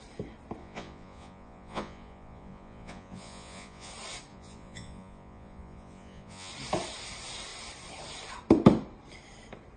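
Wooden rolling pin working pasta dough on a floured pastry mat: light knocks of the pin on the table, a soft rubbing hiss as flour is scattered and spread, and two heavy knocks close together near the end.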